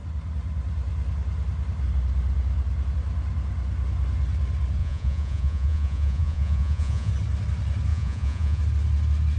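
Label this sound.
model train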